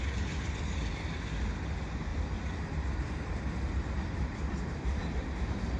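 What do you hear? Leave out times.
Freight cars of a Canadian Pacific mixed freight train, covered hoppers and boxcars, rolling past: a steady rumble of steel wheels on the rails with a hiss on top.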